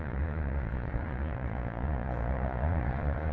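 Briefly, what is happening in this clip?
Steady rumble of road traffic, a dense low noise with no distinct events.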